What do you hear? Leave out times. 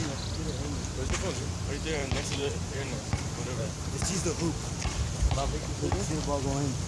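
Basketball bouncing on an outdoor hard court.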